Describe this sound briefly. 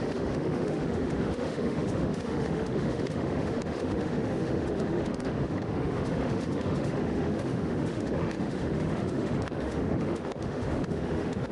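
Wind rushing over the microphone with the 2007 Triumph Sprint ST 1050's three-cylinder engine running steadily underneath while the motorcycle is ridden at road speed.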